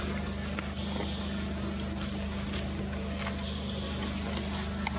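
Two short, high-pitched animal chirps about a second and a half apart, each dipping and rising in pitch, over a steady low hum.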